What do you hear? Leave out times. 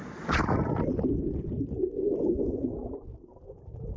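Muffled underwater churning and gurgling of shallow surf water around a submerged camera.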